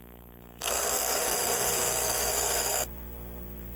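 A loud burst of static hiss lasting about two seconds, starting about a second in and cutting off abruptly, over a steady low electrical hum.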